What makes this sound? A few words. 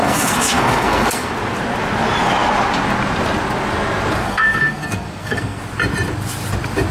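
brake drum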